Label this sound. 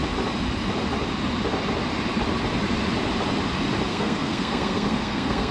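vehicle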